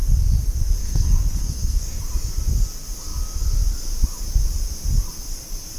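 Steady high-pitched insect chorus in a forest, with a faint short call repeating about once a second. Underneath, a gusty low rumble of wind on the microphone.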